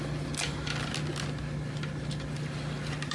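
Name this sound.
handling noise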